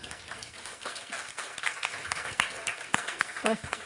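Audience applauding, a dense steady patter of many hands clapping, with a few words of talk coming through near the end.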